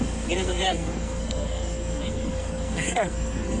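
A boat's engine running steadily under way: a constant low drone with a steady hum above it. A few short bits of voice come through over it.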